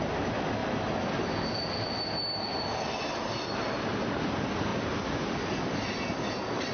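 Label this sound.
freight train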